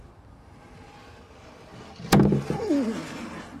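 Large cylindrical neodymium magnets snapping together through a chicken bone, crushing it: one sharp crack about two seconds in.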